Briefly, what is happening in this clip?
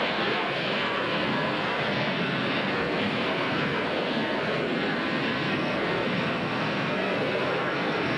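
Steady jet noise from a Douglas EA-3B Skywarrior's twin turbojets as it flies low past the field and draws away.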